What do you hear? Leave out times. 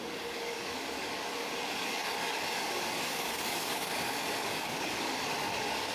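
SS8 electric locomotive hauling 25T passenger coaches, passing a station platform at speed without stopping.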